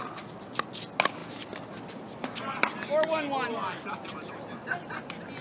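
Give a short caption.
Pickleball paddles striking a hard plastic ball in rallies.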